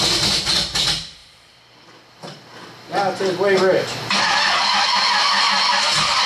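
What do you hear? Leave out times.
Repeated attempts to start the Suburban's carbureted engine.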